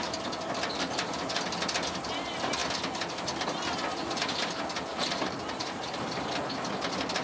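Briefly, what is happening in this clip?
Small tourist train running steadily along its track, heard from an open passenger car: a continuous engine drone mixed with rattling from the car and wheels.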